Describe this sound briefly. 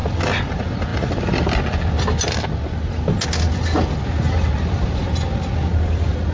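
Steady low hum with scattered knocks and clicks as the seat parts and frame are handled.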